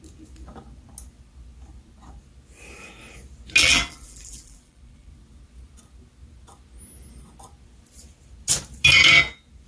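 Small metal tools being handled on a workbench: a short metallic clatter about three and a half seconds in, then a louder cluster of two or three clinks near the end.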